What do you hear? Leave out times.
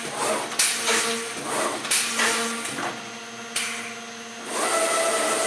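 Accu-Systems OHV boring, routing and doweling machine cycling on a wooden part.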